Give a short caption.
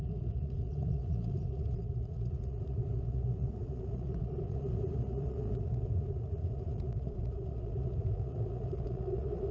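Steady low rumble of a gravel bike rolling down country roads, with wind buffeting the camera microphone and the tyres running over the surface.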